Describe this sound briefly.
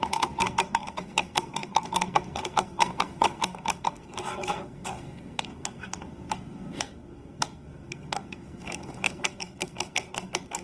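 Ratcheting screwdriver clicking in rapid runs as screws are turned into a plastic radio mount, with short pauses between runs.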